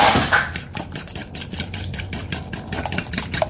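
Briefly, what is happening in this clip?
Metal spoon beating raw eggs in a ceramic bowl, clinking and scraping against the bowl.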